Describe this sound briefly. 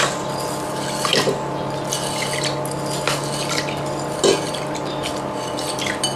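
Soaked mung beans and their soaking water poured from a glass bowl into a stainless steel pot of water, with scattered splashes, drips and light knocks as the last beans are scraped out of the bowl.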